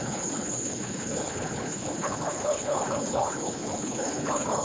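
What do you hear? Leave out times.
Night ambience of calling animals: many short, irregular chirps and calls over a steady high-pitched insect hum.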